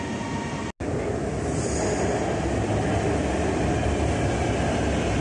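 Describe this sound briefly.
Lahore Orange Line metro train running along an elevated station platform: steady rail and running noise with a faint thin whine.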